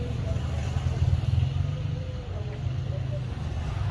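A motorcycle engine passing close by, a low rumble that is loudest in the first two seconds and then eases off, with voices faintly behind it.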